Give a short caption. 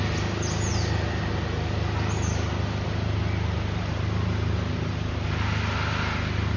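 A steady low motor hum, like an engine running at idle, holding an even level throughout.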